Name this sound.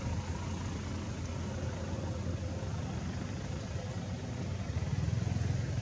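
vehicle engine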